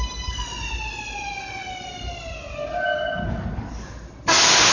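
R188 subway train's motors whining, a chord of tones sliding down in pitch as the train brakes to a stop. Near the end comes a sudden loud hiss of air.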